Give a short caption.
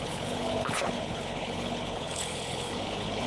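Tractor engine running with its speed shifting up and down.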